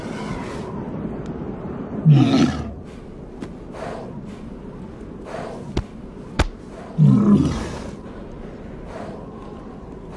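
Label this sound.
walrus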